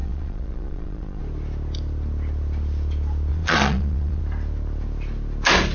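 An office door banging shut and a second sharp knock about two seconds later, over a steady low hum.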